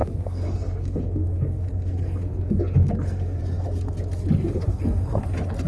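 Boat engine running steadily with a low hum, and a brief knock about two and a half seconds in as the fish is handled on the deck.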